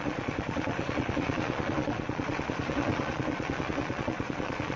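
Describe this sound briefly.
Engine of a circular saw bench running steadily with a fast, even beat, driving the blade as a beam of albasia wood is pushed through the cut.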